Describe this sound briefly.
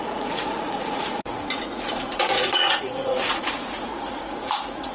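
Scattered metallic clanks and clinks of blacksmith's tools and steel being handled, a few sharper than the rest, over a steady hum with a faint whine.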